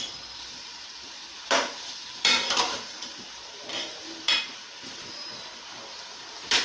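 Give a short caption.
Metal slotted turner scraping and clinking against the inside of an aluminium pressure cooker as chicken is stirred and browned in oil, with a low sizzle of frying underneath.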